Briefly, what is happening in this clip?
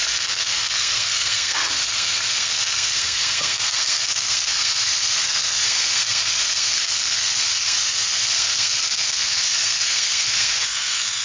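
A few scattered knocks and rustles.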